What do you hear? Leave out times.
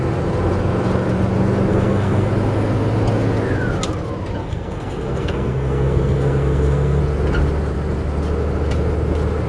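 Truck engine running as the truck drives along a road, heard from inside the cab, with road noise.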